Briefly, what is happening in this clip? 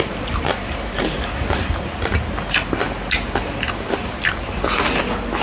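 A person chewing crisp lotus stems and raw shrimp from a spicy Thai lotus-stem salad, close to the microphone.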